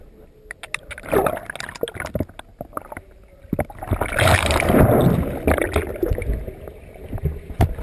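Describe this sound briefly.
Pool water heard through an underwater camera's housing as a swimmer kicks along with a kickboard: a muffled rush with regular low pulses.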